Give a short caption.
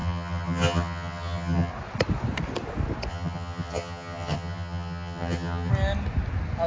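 Sharp slaps of a roundnet ball being hit by hands and bouncing off the net, a few times.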